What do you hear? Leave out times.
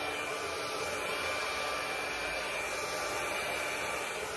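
Handheld hair dryer running steadily: an even rush of blown air with a steady whine over it, wavering a little as it is moved about the hair.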